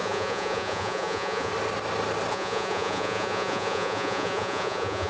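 Steady drone of a moving vehicle's engine, a constant hum with no change throughout.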